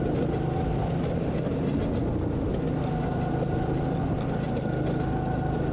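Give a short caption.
Go-kart engine heard from the driver's seat, running steadily at speed.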